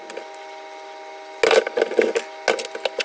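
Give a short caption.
Metal clicks, knocks and short rattles of a Denso smog pump's housing and parts being handled and taken apart by hand, with two brief runs of fast, even ticking, over a faint steady hum.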